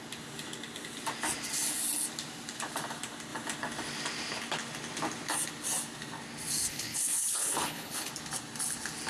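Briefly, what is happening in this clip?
Kittens scuffling and pouncing on a bare wooden floor around a remote-control toy mouse: irregular scrapes, scratches and light taps.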